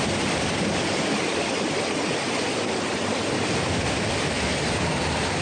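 Mountain stream running over a rocky bed: a steady rush of water.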